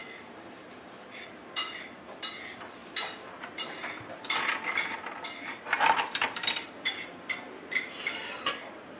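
Irregular metallic clicks, clinks and knocks from a steel hand-lever Mont Blanc cream press being handled and set up, busiest from about four to six and a half seconds in.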